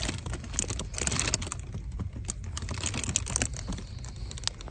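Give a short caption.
A cat shifting about in a cardboard box, its claws and body scratching and rustling against the cardboard, with many small clicks.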